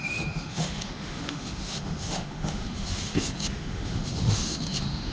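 Knife blade shaving thin curls off a wooden stick: faint, soft scraping strokes.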